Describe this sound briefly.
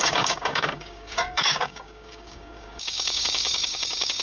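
TIG welding arc on stainless-steel sheet.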